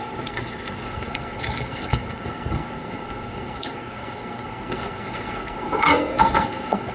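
Light clicks and taps of a circuit-board badge with plastic pin headers being handled, with a louder cluster of knocks a little after six seconds as it is set down on the tabletop.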